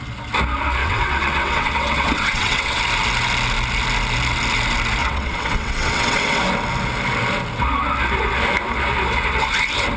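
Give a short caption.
Demolition derby car's engine running hard through open exhaust pipes that stick straight up through the hood.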